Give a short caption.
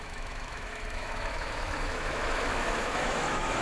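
Road traffic beside a suburban road over a constant low rumble of wind on the microphone.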